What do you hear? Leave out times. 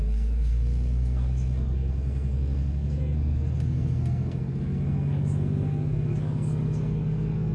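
Diesel engine of an Arriva London DW-class double-decker bus, heard from inside the lower deck, pulling hard under kickdown.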